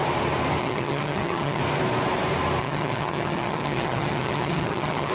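Wanlong LXM-20 automatic line polisher running: a steady mechanical hum from its motors and polishing heads, with a faint constant whine over a broad hiss.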